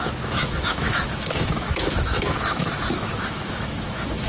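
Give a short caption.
French bulldog puppy panting as it walks on a leash, with irregular taps and clicks of shoes and paws on stone paving.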